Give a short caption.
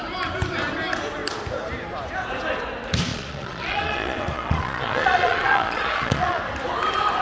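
Overlapping voices of volleyball players calling and talking during a rally in a large hall.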